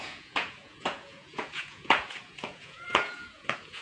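Marching footsteps: a cadet's shoes striking a hard porch floor at a steady quick-march pace of about two steps a second.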